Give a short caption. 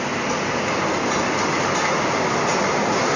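Bottle unscrambler and conveyor running: a steady mechanical din with a dense rattle of small bottles knocking against each other and the guide rails, and scattered light clicks.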